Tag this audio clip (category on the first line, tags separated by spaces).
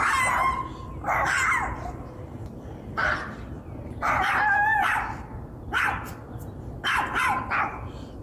Sound effects > Animals
barking howling Phone-recording puppies rottweiler